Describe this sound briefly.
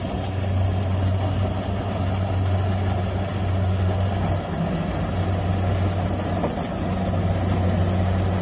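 Compact combine harvester running steadily as it cuts and threshes standing corn.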